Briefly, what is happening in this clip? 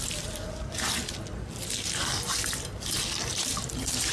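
Clear purple slime full of small beads being pressed and squeezed by hand: wet squelches, crackles of beads and sticky pops at an uneven pace.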